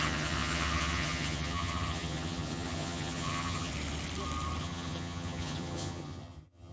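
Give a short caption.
Jammed road traffic.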